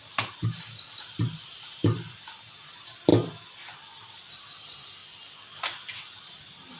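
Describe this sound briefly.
Wooden rolling pin rolling out flatbread dough on a floured board, knocking against the surface in a series of irregular dull thuds over a faint steady hiss.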